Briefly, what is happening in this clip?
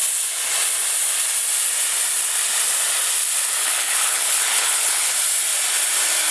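Peppercorn A1 Pacific steam locomotive 60163 Tornado blowing off steam at its safety valves: a loud, steady, high hiss.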